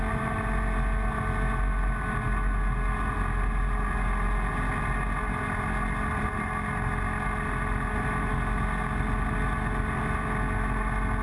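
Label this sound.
kart engine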